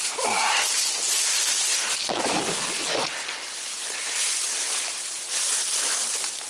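Dry grass, reeds and stems rustling and crackling as they are pushed through and trampled by hand and foot, with a couple of sharp knocks about two and a half seconds in.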